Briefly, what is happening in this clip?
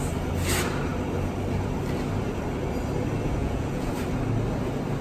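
A gloved hand rubbing wax polish over a workbench top with a pad, a steady scrubbing sound. The wax is a release coat so the fiberglass laid on it will not stick.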